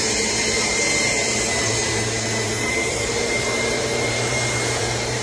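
Steady, even background noise with a low hum and a thin, faint high whine held throughout; no distinct events.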